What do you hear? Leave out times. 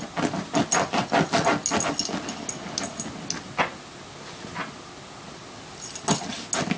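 Dog rooting behind fabric couch cushions after a lost bone: scratching and rustling against the upholstery, with the metal tags on its collar jingling.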